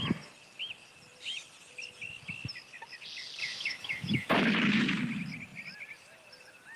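A single rifle shot from a scoped bolt-action hunting rifle, about four and a half seconds in: a sharp crack followed by a low rolling echo that fades over a second or so. Small birds chirp repeatedly around it.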